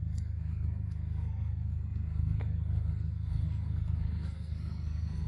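Steady low hum of a running engine or motor, with a few faint clicks over it.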